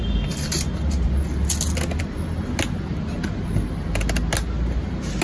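Scattered clicks and light taps of packets, boxes and plastic bags of tablets being handled on a glass shop counter, over a steady low background hum.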